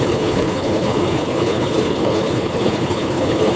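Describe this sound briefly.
Hotpoint Ultima S-Line tumble dryer running: a steady hum of motor and fan as the drum turns.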